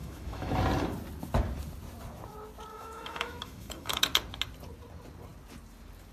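Barn rustling at first, then a single held call from a farm animal about two and a half seconds in, lasting about a second at a steady pitch. Just after it comes a quick run of sharp clicks.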